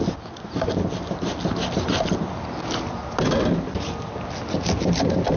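Knife cutting and scraping through a raw tomahawk ribeye on a wooden cutting board, with irregular scrapes and knocks of the blade against the wood; the loudest knock comes about three seconds in.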